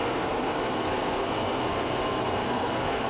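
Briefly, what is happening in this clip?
Class 33 locomotive's Sulzer 8LDA28 eight-cylinder diesel engine running loud and steady, heard from inside the engine room.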